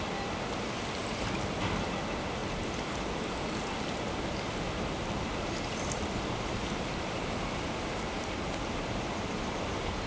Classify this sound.
Soundscapes > Nature